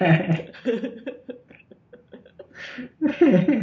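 Conversational speech: a voice talking in short phrases, with a pause in the middle.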